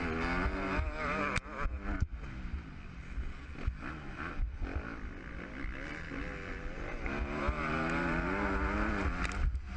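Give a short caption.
Motocross dirt bike engine revving, its pitch climbing and dropping again and again as the bike accelerates and backs off through the turns, over a steady wind rumble on the helmet camera's microphone.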